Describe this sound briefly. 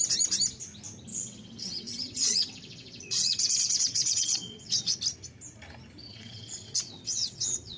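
A sogon sunbird singing.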